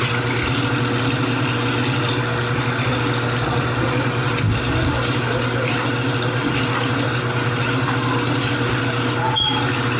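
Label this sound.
water tap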